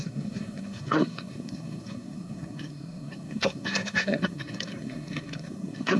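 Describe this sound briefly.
Nylon cable ties being pulled tight through their ratchets.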